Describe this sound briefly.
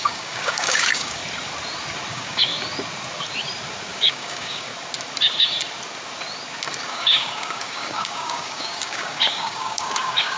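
Gloved hands working an open freshwater mussel.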